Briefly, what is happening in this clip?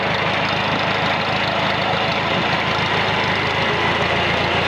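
1956 International 300 Utility tractor's four-cylinder engine running.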